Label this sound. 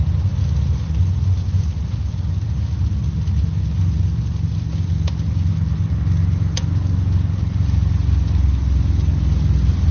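rumble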